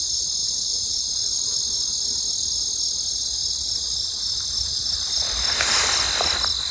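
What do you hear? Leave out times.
Crickets and other late-summer meadow insects singing in a steady chorus of overlapping high trills, one of them pulsing evenly.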